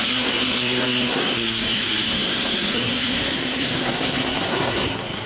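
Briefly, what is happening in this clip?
Small electric gear motor of a homemade toy tractor running, a steady whine with gear noise whose pitch dips and rises a little as the load changes.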